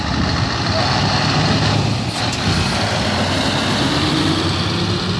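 Scania R-series truck tractor's diesel engine pulling away and driving past, its pitch rising as it accelerates.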